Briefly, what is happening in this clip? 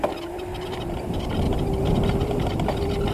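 Razor MX650 electric dirt bike's motor whining steadily while riding over grass.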